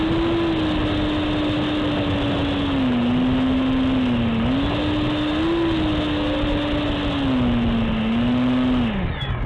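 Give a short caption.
Close-up sound of a radio-controlled L-59 jet model's motor running at taxi power: a steady drone whose pitch rises and dips as the throttle is worked.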